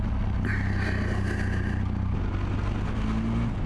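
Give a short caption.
Benelli TRK 502X motorcycle's parallel-twin engine running steadily while riding, heard from the rider's seat.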